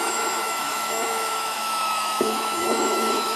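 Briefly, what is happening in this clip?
Miniature handheld vacuum cleaner's small electric motor running with a steady high whine while sucking up crumbs, with a few faint ticks.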